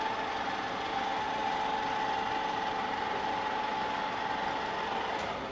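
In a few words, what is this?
milling machine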